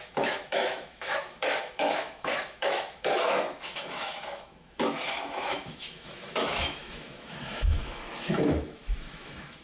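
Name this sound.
mud pan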